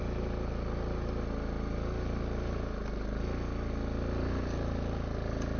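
Yamaha Kodiak 450 ATV engine running steadily as the four-wheeler is ridden, with a brief dip about halfway through and a slight rise in level near the end.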